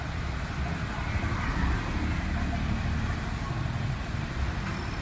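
Street traffic: a steady low rumble of vehicles running past, with a faint haze of background noise.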